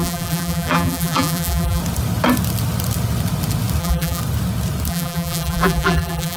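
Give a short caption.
Fried rice sizzling in a nonstick frying pan while a spatula stirs and scrapes through it, with a few sharp knocks of the spatula against the pan.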